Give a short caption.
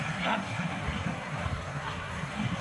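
A steady low rumble of indoor room noise, with two sharp clicks.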